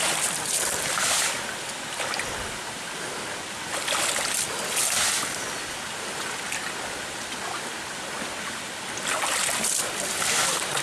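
Paddy water being bailed by hand with a plastic basin and flung up onto a higher rice terrace: splashes and sloshing in pairs every four to five seconds, with quieter water noise between.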